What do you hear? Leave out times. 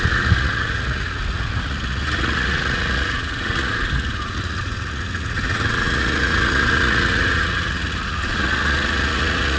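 ATV engine running while riding, heard close on board, its pitch rising and falling a little with the throttle over a steady hiss.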